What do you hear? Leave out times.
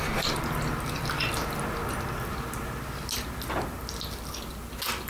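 Eating sounds: a knife and fork click and scrape as lasagna is cut, a few sharp taps.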